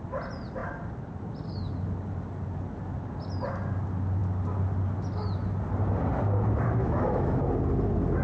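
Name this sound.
black phoebe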